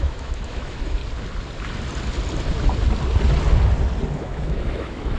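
Wind buffeting the camera microphone in a low rumble, over sea waves washing against the concrete blocks of a breakwater.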